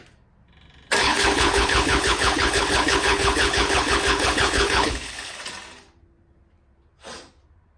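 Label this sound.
diesel engine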